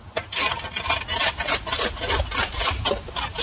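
Rapid rasping scrapes, several a second, starting about half a second in after one short scrape at the very start.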